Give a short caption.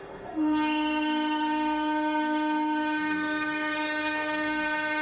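Electric locomotive horn.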